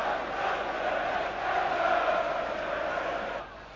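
Football stadium crowd chanting, a sustained mass of voices that cuts off suddenly about three and a half seconds in, leaving a quieter crowd background.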